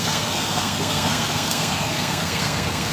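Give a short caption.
Steady rushing noise with a low, even hum underneath, unbroken throughout.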